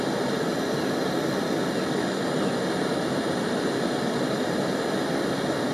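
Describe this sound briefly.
LPG hand torch burning with a steady, even rushing flame noise.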